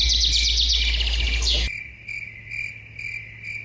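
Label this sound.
cricket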